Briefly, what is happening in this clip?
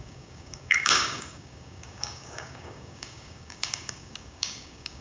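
Loose makeup glitter shaken out of its container onto a slime tray in two short spills.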